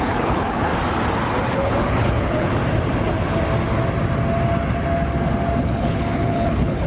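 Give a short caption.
Boeing 787's jet engines running as it taxis.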